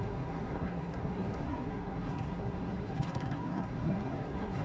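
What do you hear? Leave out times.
Steady noise inside an Airbus A321 cockpit while taxiing: a constant drone from the engines and air systems with a thin steady whine, and a few scattered clicks and knocks.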